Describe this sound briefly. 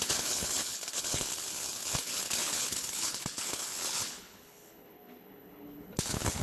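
MIG welder's arc crackling steadily as steel is welded onto a pickup's frame, in long runs with three short pauses between welds.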